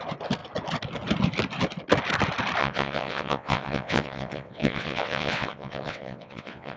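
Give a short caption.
Strong wind buffeting the microphone on a sailboat heeled over in a blow, an uneven gusty rush broken by many sharp knocks.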